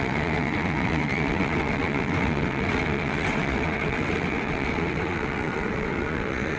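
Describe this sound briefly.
Grain freight train rolling past on the rails, a steady rolling noise that slowly fades.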